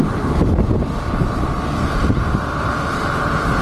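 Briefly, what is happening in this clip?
Four-wheel drive's engine running steadily as it wades through deep river water, mixed with wind noise on the microphone.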